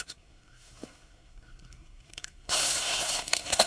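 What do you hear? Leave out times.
A few light clicks and taps as eggs are cracked against a steel pot.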